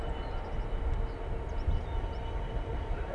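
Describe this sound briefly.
Class 66 diesel locomotive and its train of box wagons rolling past: a steady rumble of wheels on rail with a faint engine hum.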